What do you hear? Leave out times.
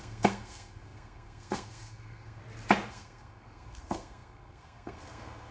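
Cleaver slicing fresh red chilies on a thick round wooden chopping board.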